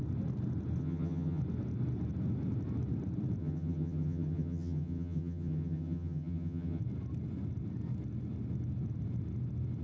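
Cabin noise inside a Ryanair Boeing 737 descending on approach to land: a steady, deep rumble of engines and airflow heard through the fuselage, easing off slightly towards the end.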